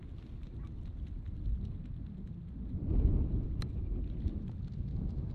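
Wind buffeting the microphone, a steady low rumble that swells about three seconds in, with one sharp click just after it, a golf club striking the ball on a chip shot from the fringe of the green.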